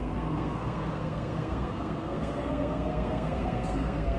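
Sydney Trains Waratah A-set double-deck electric train moving slowly along an underground platform: a steady rumble with a faint motor whine falling slightly in pitch as it slows.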